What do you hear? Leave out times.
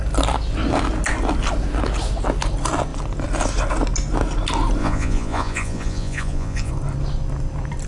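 A person biting and chewing crisp raw vegetables close to the microphone: a run of crunches.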